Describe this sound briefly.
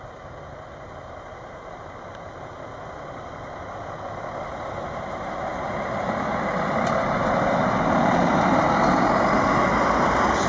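Two coupled Stadler Regio-Shuttle RS1 diesel railcars approaching, passing close by and running away.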